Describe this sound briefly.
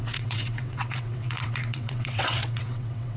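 Small clear plastic zip bag crinkling and rustling in quick irregular crackles as it is worked open and a plastic ring is slid out.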